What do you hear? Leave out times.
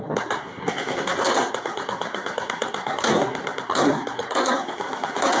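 Shipboard machine guns firing repeated short bursts of rapid shots.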